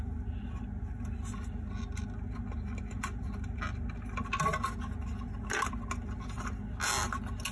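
Clear plastic display case being handled and pried at: a handful of sharp plastic clicks and short scrapes, spread over the second half, above a steady low hum.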